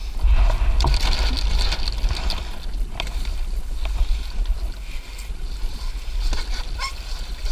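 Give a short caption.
Water rushing and splashing along the hulls of an A-Class catamaran under way, with wind buffeting the microphone.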